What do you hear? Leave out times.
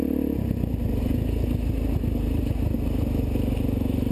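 Suzuki DR-Z400 single-cylinder four-stroke engine running while the bike rides along.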